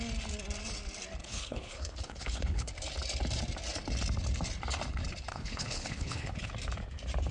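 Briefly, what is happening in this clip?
A heavy cylindrical stone roller pulled on a rope, rolling over dry, gritty ground with a continuous low grinding and many small crackles of grit and pebbles under it.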